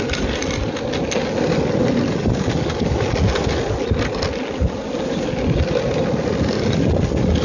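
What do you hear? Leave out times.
Longboard wheels rolling on rough asphalt: a steady rumbling roar with scattered sharp clicks and knocks.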